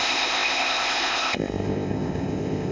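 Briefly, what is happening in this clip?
F-35B's F135 turbofan idling: a steady jet whine, several high held tones over a rushing hiss.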